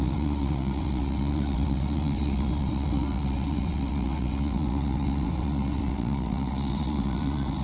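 Excavator's diesel engine running steadily with a low, even hum as its bucket pushes against a large wooden outrigger fishing boat.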